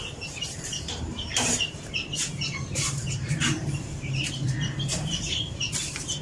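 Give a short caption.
Chicks peeping: many short, high chirps in quick succession, with a few sharp clicks and rustles among them.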